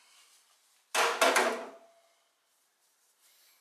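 A steel bracket set down on a hard surface: one clatter lasting under a second, with a brief metallic ring after it.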